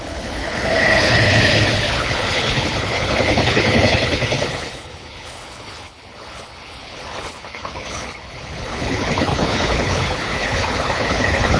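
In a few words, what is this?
freight train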